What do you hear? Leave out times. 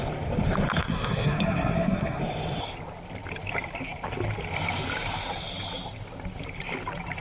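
Muffled underwater sound of scuba breathing through a regulator.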